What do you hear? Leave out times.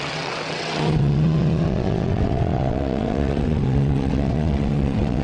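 KTM 1290 Super Duke R's V-twin with a full Akrapovic titanium exhaust, heard from on board, revving up and down again and again as the bike accelerates through bends and backs off.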